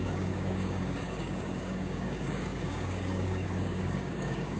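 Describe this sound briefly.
Riding mower engine running steadily while mowing.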